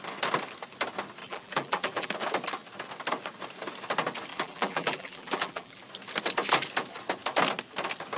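Close-up chewing of a hard everything bagel with cream cheese: a quick, irregular run of small mouth clicks and crunches.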